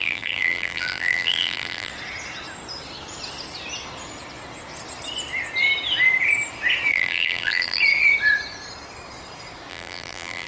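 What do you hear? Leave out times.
Birds chirping and singing, many short calls scattered throughout.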